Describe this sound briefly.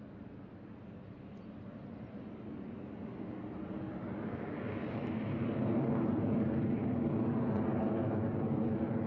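F-22 Raptor's twin F119 turbofan jet engines, loud as the fighter passes close.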